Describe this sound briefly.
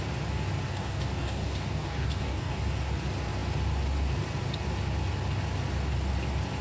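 Steady low rumble of background noise with a faint steady hum, and a few faint ticks here and there.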